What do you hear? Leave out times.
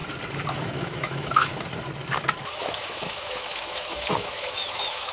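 Spring water running from a pipe spout and splashing, a faint steady trickle with scattered small clicks and drips.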